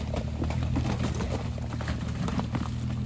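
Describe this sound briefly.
Jeep Wrangler crawling through a frozen creek: the engine runs steadily at low revs while the tyres break the ice, with repeated irregular cracking and crunching of ice slabs.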